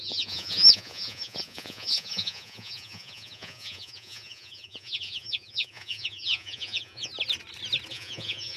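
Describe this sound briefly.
A crowd of young chicks peeping without pause, a dense chorus of short, high, falling cheeps.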